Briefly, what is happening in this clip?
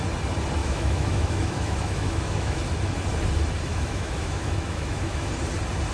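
A car driving on the road: a steady, unbroken rumble of engine and road noise, heaviest in the low end.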